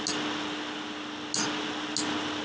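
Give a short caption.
Single sharp clicks of a computer mouse, about a dozen of them spaced irregularly.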